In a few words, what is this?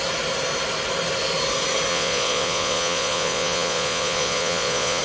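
carpet extractor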